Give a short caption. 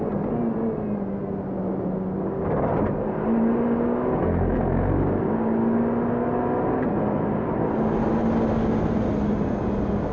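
Ferrari Challenge Evo race car's twin-turbo V8 at full throttle, heard from inside the cockpit, its revs rising and falling through the gears on a hot lap. Sharp cracks and thumps come through several times.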